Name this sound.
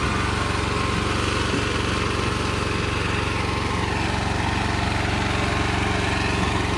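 sawmill engine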